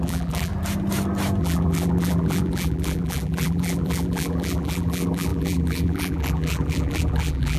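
Plastic trigger spray bottle squirting sugar water onto a package of bees, in quick, even sprays of about four a second that stop near the end. A steady low hum runs underneath.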